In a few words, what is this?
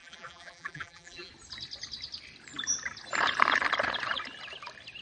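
drain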